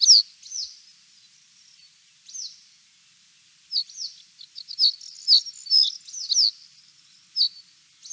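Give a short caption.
Small birds chirping.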